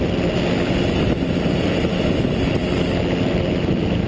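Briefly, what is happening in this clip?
Pegasus Quik flex-wing microlight trike's Rotax 912S four-cylinder engine droning steadily in level cruise.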